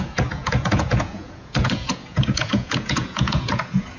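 Typing on a computer keyboard: quick runs of keystrokes, a brief pause a little over a second in, then another run of keys.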